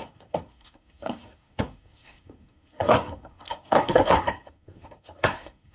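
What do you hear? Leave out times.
Plastic housing of a portable air compressor being handled and fitted back together: a series of irregular knocks, clicks and rattles as the case halves are set in place.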